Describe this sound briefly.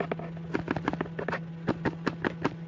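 Kitchen knife chopping white onion on a cutting board.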